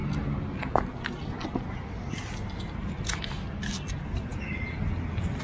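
Light handling noises, scattered small clicks and rustles, as a hook-and-loop strap is wrapped and pressed shut around a bicycle handlebar and frame tube, with one sharper click about a second in.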